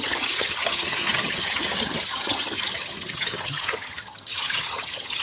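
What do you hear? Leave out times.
Water trickling and splashing steadily.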